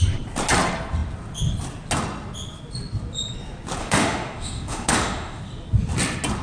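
Squash rally: sharp cracks of the ball struck by rackets and hitting the court walls, irregularly about once a second, with short high squeaks of shoes on the court floor in between.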